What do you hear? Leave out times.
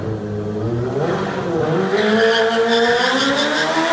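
Stunt motorcycle engine running with the throttle worked up and down through a wheelie.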